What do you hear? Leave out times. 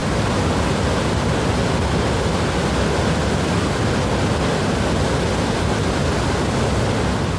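Steady, loud rush of water pouring over the ice-covered Ithaca Falls.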